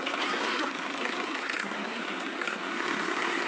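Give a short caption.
Steady, rough engine-like running sound of a miniature DIY tractor driving through sand, holding an even level with no clear pitch.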